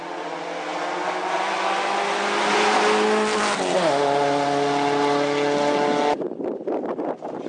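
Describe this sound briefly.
Rally cars racing on a tarmac stage, one after another in short clips. Each engine revs up through the gears and drops back as the driver lifts off for a corner. One of the cars is a Peugeot 106.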